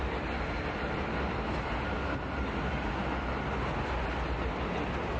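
Loud, steady roar of city street traffic with a deep rumble underneath.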